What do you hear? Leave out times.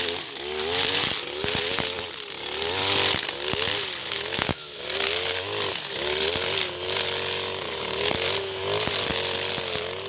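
Backpack brush cutter engine revving and labouring up and down as its spinning nylon trimmer line cuts into dense shrubs and saplings, with sharp cracks from the line striking stems.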